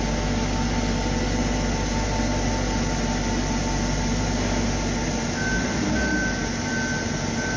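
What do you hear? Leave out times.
Okuma MC-5VA vertical machining centre running: a steady mechanical hum whose low drone shifts a few times.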